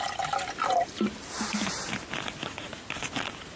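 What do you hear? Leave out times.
Water dripping and trickling, with many small drops and clicks.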